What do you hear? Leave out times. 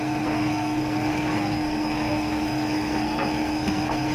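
Steady hum of several fixed tones.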